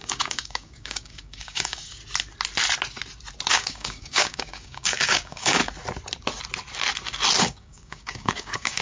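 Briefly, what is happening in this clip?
AFL Team Coach trading-card pack wrapper being torn open and crinkled by hand.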